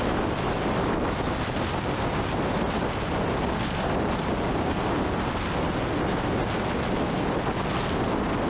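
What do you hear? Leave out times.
Heavy wind buffeting on a car-mounted camera at highway speed, over the steady drone of the car's engine and tyres.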